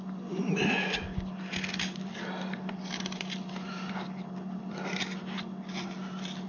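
Hand carving gouge cutting into a wood block: a series of short, faint slicing and scraping strokes as chips are pared off, over a steady low hum.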